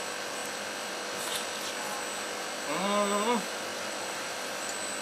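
Steady hum of a kitchen exhaust hood. About three seconds in, a person eating makes one short hummed 'mmm' that rises at the end.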